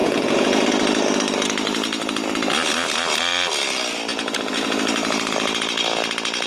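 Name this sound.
chainsaw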